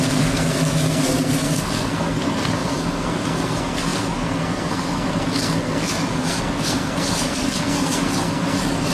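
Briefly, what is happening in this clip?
Restaurant kitchen noise: a steady hum of running equipment under a continuous rushing, water-like sound.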